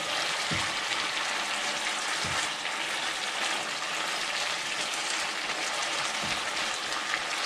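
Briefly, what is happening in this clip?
Thinly sliced pork liver and chives sizzling steadily in a soy-based sauce in a nonstick frying pan, stirred now and then with a spatula.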